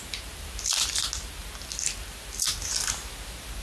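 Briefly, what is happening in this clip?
Thin plastic pouch crinkling and crackling in the fingers as its yellow liquid is squeezed out. The crackles are faint and sparse.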